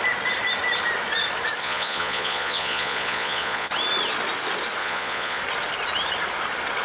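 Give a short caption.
Small songbirds chirping and calling in many short high notes over a steady background hiss of outdoor ambience.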